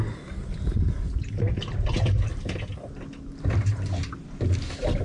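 Water splashing and dripping, with scattered knocks and bumps from handling gear on a boat deck.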